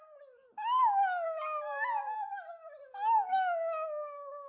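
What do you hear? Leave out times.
Chihuahua howling.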